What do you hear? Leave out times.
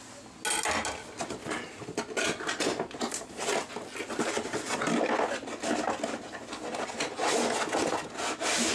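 Cardboard router box being opened and its inner cardboard tray slid out, with the cardboard rubbing and scraping and many light knocks against a glass tabletop.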